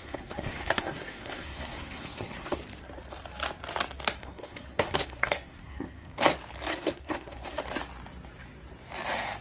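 Plastic shrink-wrap crinkling and crackling in irregular bursts as it is torn off an instant cup ramen, then the cup's lid being peeled back with a longer rustle near the end.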